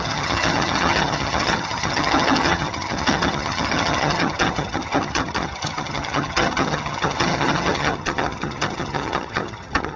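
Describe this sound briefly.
Brand-new 10 hp Yanmar-clone single-cylinder air-cooled diesel engine running with a rapid, even knock, idled all the way down with the fuel cut off and slowly running on.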